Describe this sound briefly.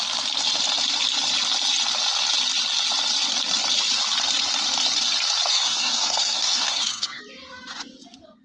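Water pouring in a thin steady stream into a steel bowl of cut fish pieces, filling it to wash the fish.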